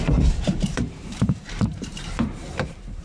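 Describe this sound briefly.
Screwdriver turning a screw in a plastic car dashboard: irregular clicking, rubbing and scraping of the tool on the screw and the plastic trim.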